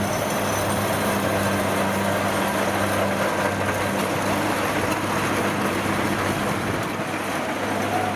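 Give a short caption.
Kubota DC-60 rice combine harvester running at working speed while cutting rice: a steady diesel engine drone with the even mechanical rush of the cutting and threshing gear.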